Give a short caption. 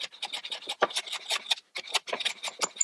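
Rapid short scraping strokes of a hand tool on pecan wood.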